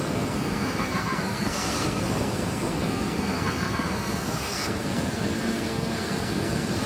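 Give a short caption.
Air rushing over the onboard camera of an FPV flying wing in flight.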